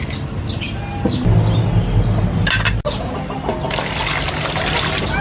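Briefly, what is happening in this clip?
Backyard chickens clucking in short calls.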